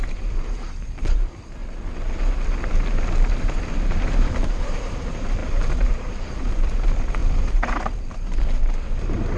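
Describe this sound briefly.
Mountain bike descending a dirt trail at speed: wind buffeting the microphone over the rumble of knobby tyres on dirt, with several sharp knocks and rattles from the bike over bumps.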